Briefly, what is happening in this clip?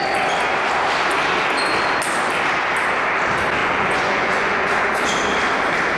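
Table tennis rallies: the plastic ball clicking off the rackets and the table again and again, over voices and crowd noise echoing in a large sports hall.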